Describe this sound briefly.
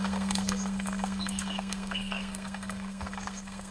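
Nature ambience of small birds chirping in short gliding calls, with scattered light clicks, over a steady low tone; it all fades out gradually.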